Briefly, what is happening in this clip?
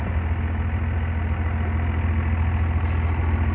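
Dodge Ram pickup's engine running at low, idle-like revs as the truck crawls down a steep dirt slope; a steady low hum that grows gradually louder as it comes closer.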